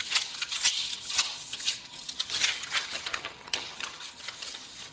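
Sheet of paper pattern being folded and creased by hand: rustling with many sharp crackles as the paper is lifted, bent and pressed flat.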